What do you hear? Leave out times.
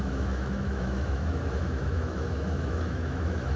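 Motorcycle engines running hard and steady inside a steel-mesh globe of death.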